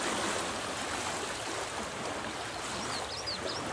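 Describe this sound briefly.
Small lake waves lapping and splashing against a rocky shoreline.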